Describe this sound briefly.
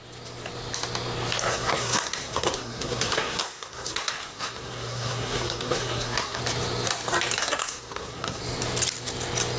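Irregular clicks, taps and rattles of hard plastic and metal parts being handled and fitted on a printer mechanism, over a steady low electrical hum.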